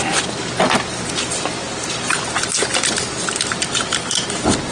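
Scattered small clicks and taps of hard plastic model-kit parts being handled and pressed together as the arms of an HG Gunpla kit are fitted onto the torso's shoulder joints. The sharpest click comes near the end.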